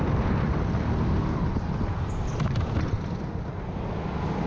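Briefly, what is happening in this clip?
Racing go-kart engine running hard, its pitch rising and falling as the kart speeds up and slows.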